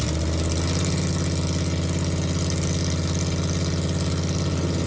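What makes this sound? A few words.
car engine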